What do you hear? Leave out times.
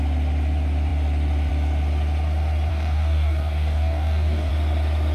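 Hino 500 dump truck's diesel engine labouring at low, steady revs as the truck struggles up a steep climb. It grows slowly louder as the truck draws close and passes.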